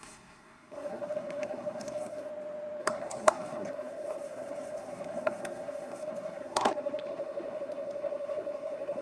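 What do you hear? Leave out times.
Cardboard box and packing material handled while a brush-cutter trimmer head is unpacked: irregular bursts of crinkling, rustling and tearing.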